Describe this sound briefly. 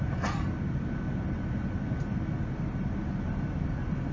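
Cabin noise of a Boeing 787-9 in its climb, heard from a window seat beside its Rolls-Royce Trent 1000 engine: a steady low rumble of engine and airflow with a faint held whine.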